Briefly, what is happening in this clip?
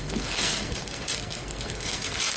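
Thin plastic carrier bag crinkling and rustling in irregular bursts as a kitten paws and steps about on it.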